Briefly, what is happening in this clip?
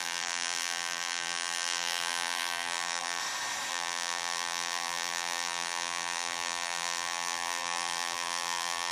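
Heat gun blowing steadily, heating an aluminium chainsaw crankcase so the tight bearing bore expands to take the crankshaft bearing.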